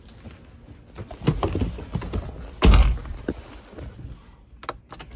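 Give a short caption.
An Infiniti car door shuts with one heavy thump.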